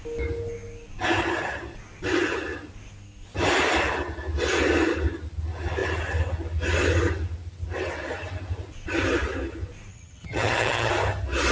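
A person breathing audibly in and out, about ten breaths at a steady pace of roughly one a second.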